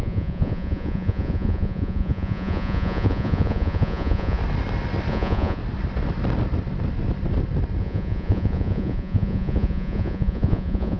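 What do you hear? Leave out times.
Heavy wind noise buffeting the camera microphone on a Yamaha MT-03 motorcycle riding at highway speed, with the engine running steadily underneath.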